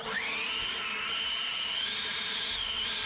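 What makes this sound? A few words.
leaf blower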